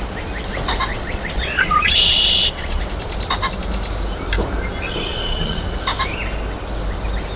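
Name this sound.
animal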